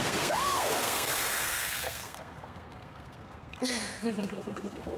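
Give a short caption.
A loud splash of a body plunging into a swimming pool.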